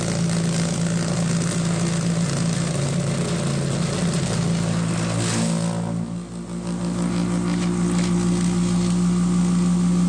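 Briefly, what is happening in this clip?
Vibratory tumbler running with a loud, steady hum and rattle, its bowl holding a gun receiver in a caustic hydroxide solution; the loosened lid adds a lot of the noise.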